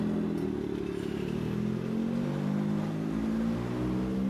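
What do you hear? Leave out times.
Honda Fusion 250 scooter's single-cylinder four-stroke engine running through an aftermarket Real Speed Helix muffler. It idles steadily.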